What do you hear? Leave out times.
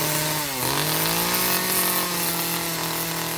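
Chainsaw running at high revs while carving wood.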